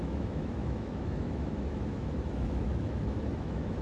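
Steady low rumble and rushing noise of a moving train, heard from inside the carriage.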